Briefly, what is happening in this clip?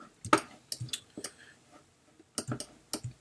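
Computer mouse clicking: a scattering of sharp single and paired clicks with short pauses between.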